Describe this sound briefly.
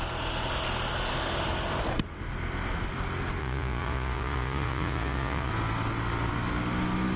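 Ducati Monster 1200S's L-twin engine running steadily on the road, with wind rush at the helmet.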